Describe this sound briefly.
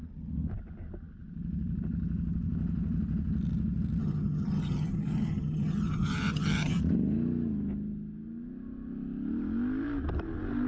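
Can-Am ATV's V-twin engine running under load.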